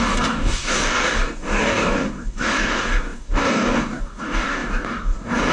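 A person breathing hard and rhythmically, about one breath a second, as if out of breath from moving through the forest.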